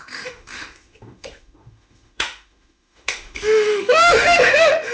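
Two men laughing hard: short breathy wheezes of laughter, a single sharp smack about halfway through, then loud, high-pitched howling laughter in the last second and a half.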